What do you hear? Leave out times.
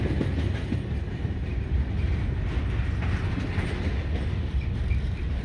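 Container freight wagons rolling past at close range: a steady low rumble of steel wheels on the rails, with a few brief clicks and clanks.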